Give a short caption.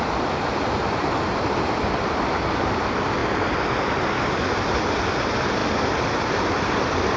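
Water of a small mountain waterfall and its cascading stream rushing and splashing over rocks, a loud, steady rush that does not let up.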